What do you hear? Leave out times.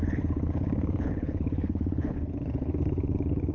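ATV engine running steadily under way, with frequent rattles and knocks from the machine over rough ground.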